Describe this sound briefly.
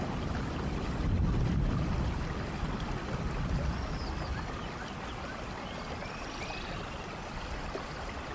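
Rain and running-water ambience, a steady hiss that slowly fades.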